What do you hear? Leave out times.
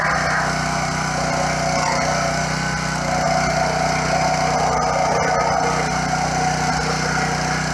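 A Forest King Pro 30-ton log splitter's small gas engine running steadily while the hydraulic ram pushes logs through the wedge.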